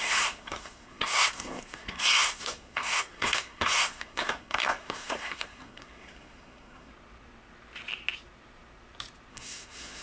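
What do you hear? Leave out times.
Sheets of patterned paper and cardstock being handled and slid across a tabletop.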